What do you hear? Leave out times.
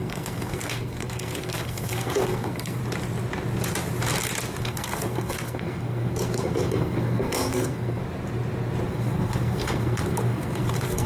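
Plastic vacuum-seal bag rustling and crinkling as it is handled into a sous vide water bath and fastened to the container's rim with a binder clip, with irregular clicks and taps throughout. Under it runs the steady hum of the immersion circulator.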